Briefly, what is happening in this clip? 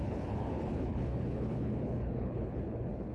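Road traffic.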